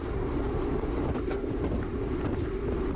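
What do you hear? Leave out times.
Wind rushing over the microphone of a camera carried on a racing bicycle at speed: a loud, steady noise that is mostly low-pitched, with no pauses.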